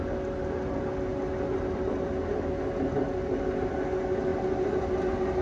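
Haas TL3 CNC lathe's cross slide traversing under power, a steady mechanical hum with a couple of held tones.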